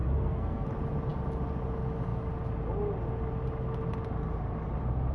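Land Rover Discovery's engine running steadily at low revs as it crawls up a steep dirt slope, a low drone with a faint steady whine over it. A louder jolt comes near the end.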